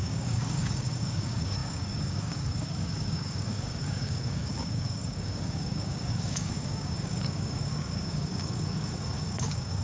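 Steady high-pitched insect drone, like crickets or cicadas, over a low steady rumble, with two sharp clicks about two-thirds of the way in and near the end.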